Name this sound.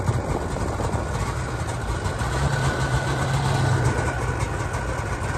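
snowmobile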